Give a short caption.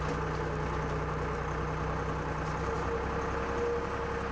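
Torpedo TD 55 tractor's air-cooled Deutz-type diesel engine running steadily under load as it pulls in four-wheel drive through deep wet snow.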